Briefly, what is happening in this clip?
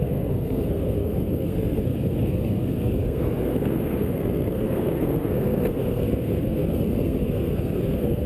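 Steady, loud wind rushing over an action camera's microphone as a bicycle descends fast down a paved road.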